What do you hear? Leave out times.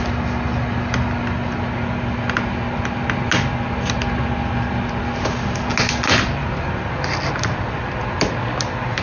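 Vinyl wrap film crackling and clicking as fingers press and lift it around a car's grille trim.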